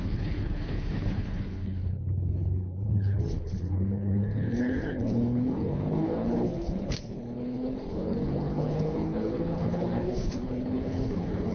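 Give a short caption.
Car engine heard from inside the cabin, accelerating hard through the gears in a drag run: the revs climb in each gear and drop at each upshift.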